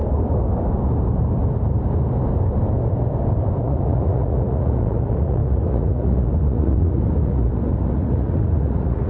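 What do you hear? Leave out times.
Boeing C-17 Globemaster III's four turbofan engines, a steady low jet rumble as the aircraft flies in low on approach.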